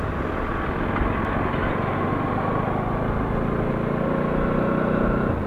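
Bajaj Pulsar NS 200 motorcycle's single-cylinder engine running at low road speed, a steady engine note that eases off near the end.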